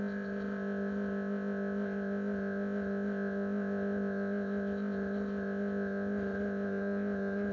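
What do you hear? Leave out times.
Steady electrical hum of a small egg incubator running: one low tone with several higher tones above it, unchanging throughout.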